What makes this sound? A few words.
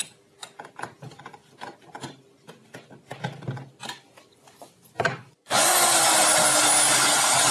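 power drill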